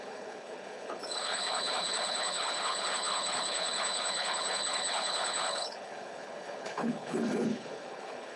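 CNC router spindle spinning the foil roll at low speed with a steady high-pitched whine, starting about half a second in and stopping about five and a half seconds in. A louder low steady hum follows in the last second.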